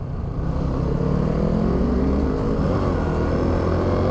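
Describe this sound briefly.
Suzuki V-Strom 250 motorcycle engine heard from the rider's seat.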